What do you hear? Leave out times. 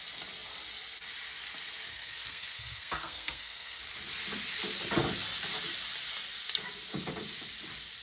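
Sliced meat and vegetables sizzling in oil in a frying pan as onion, bell pepper, carrot and cabbage are tipped in and stirred with wooden chopsticks, with scattered clicks.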